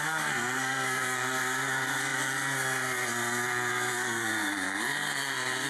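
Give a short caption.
Chainsaw cutting into the base of a large willow trunk, its engine running hard with the pitch dipping and recovering again and again as the chain bogs in the wood.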